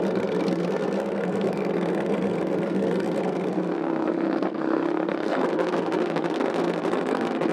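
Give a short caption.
Pro Nitrous drag motorcycle engine idling steadily while staged at the starting line, holding one even pitch with no revving until just before launch.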